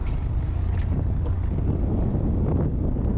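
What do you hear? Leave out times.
Honda Grom's single-cylinder engine running as the minibike rides across bumpy grass.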